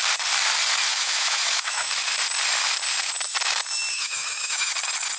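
Angle grinder grinding down fresh welds on a car's steel door pillar: a steady grinding hiss with a high motor whine, the whine's pitch sagging slightly now and then as the disc is pressed into the metal.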